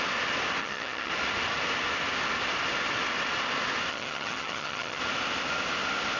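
Electric heat gun running steadily: an even blowing hiss with a faint whine, as its hot air heats a bend in a plastic car bumper to straighten it.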